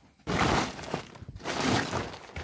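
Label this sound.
rustling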